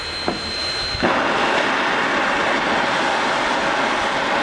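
Rio Grande Southern No. 20 steam locomotive venting a jet of steam and water from low on its side: a loud, steady rushing hiss that starts suddenly about a second in, over a thin high steady tone that it drowns out.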